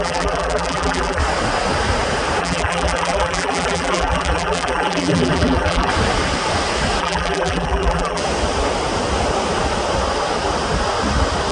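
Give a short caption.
Steady rush of ocean surf and wind at the shore. A few brief low thumps break through.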